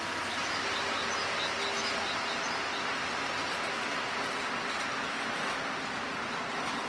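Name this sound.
diesel train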